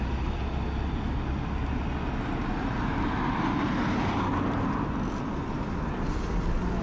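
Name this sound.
e-bike motor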